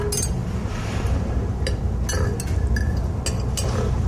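Forks and knives clinking against ceramic plates as food is cut for tasting: several short, sharp clinks spread through, over a low room hum.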